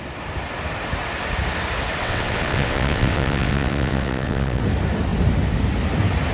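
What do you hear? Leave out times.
Pacific Ocean waves breaking and washing up a pebble beach, the surf swelling and falling as each wave comes in, with wind buffeting the microphone.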